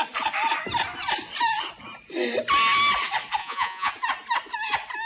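Men laughing uncontrollably: quick, breathy bursts of laughter, with a loud, high-pitched squealing laugh about three seconds in.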